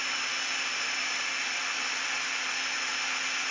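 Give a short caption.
Cordless drill running at a steady speed with a steady whine, turning the threaded-rod lead screw of a homemade CNC machine so the gantry creeps along its frame.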